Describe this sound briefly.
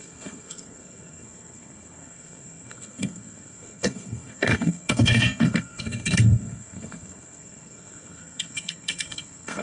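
Small steel rifle parts clicking and tapping as they are handled and fitted into a Mauser M48 receiver by hand.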